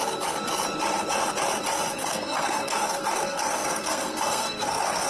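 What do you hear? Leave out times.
Handheld turning chisel cutting a wooden blank spinning on a wood lathe: a continuous scraping cut with irregular clicks and chatter.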